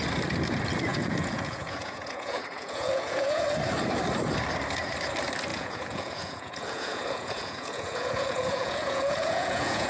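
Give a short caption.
Sur-Ron Light Bee X electric dirt bike being ridden over dirt.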